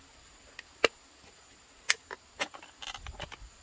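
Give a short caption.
A knife cutting and scraping through thin plastic water bottles in three bursts of crackling, with scattered clicks between. Insects call steadily throughout.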